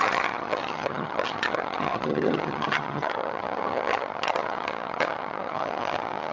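Skateboards on concrete flatground: wheels rolling with a steady grinding hiss, broken by a run of sharp wooden clacks as tails pop and boards land or slap down on flatground tricks.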